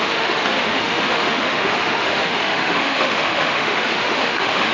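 Shallow river water rushing steadily over a flat rock, an even, unbroken wash of stream noise.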